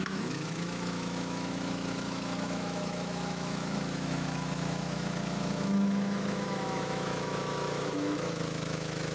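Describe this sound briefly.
Gas-engine pressure washer running steadily, with the hiss of high-pressure water spraying through a 15-inch surface cleaner on concrete.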